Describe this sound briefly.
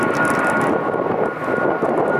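McDonnell Douglas KC-10 Extender's three General Electric CF6 turbofans running as the tanker taxis: a steady jet rumble with a high fan whine held on two steady pitches.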